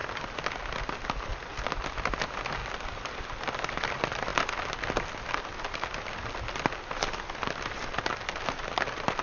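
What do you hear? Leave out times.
Light rain pattering steadily on an umbrella: a dense, even patter of many small drops.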